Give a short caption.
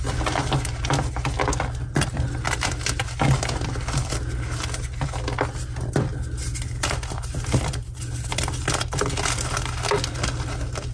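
Blocks of dyed gym chalk being squeezed and broken in the hands: sharp cracks and snaps at irregular intervals over a dry, gritty crumbling.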